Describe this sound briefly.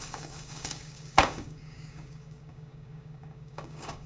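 A folding utility knife slitting and tearing open the plastic wrap on a sealed box of trading cards.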